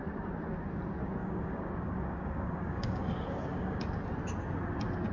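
Steady muffled noise on a handheld camera's microphone, with a few faint clicks from about halfway through as the camera is turned around.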